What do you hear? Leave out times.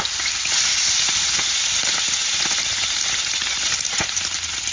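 Bacon frying in a non-stick pan.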